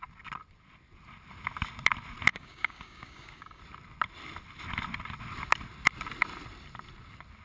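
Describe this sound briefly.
Snowboard edge scraping and hissing over packed snow, swelling and fading with each turn, with frequent sharp clicks and knocks.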